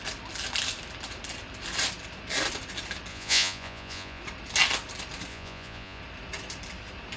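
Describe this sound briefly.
Foil wrapper of a 2021 Panini Spectra baseball hobby pack crinkling and tearing as it is ripped open by hand. There are several sharp rustles.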